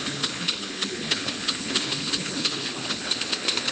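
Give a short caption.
Live-steam model locomotive pulling a driver along a track, its exhaust beats over a steady steam hiss.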